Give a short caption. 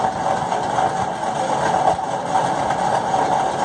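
Steady machine hum with one constant mid-pitched tone, like a small motor running without a break.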